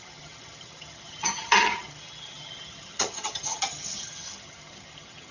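Stainless steel slotted skimmer clinking and scraping against a steel kadai as fried murukku are lifted out of the oil. Two sharp clinks come about one and a half seconds in, then a quick run of clinks and scrapes a little after three seconds, and one faint click near the end.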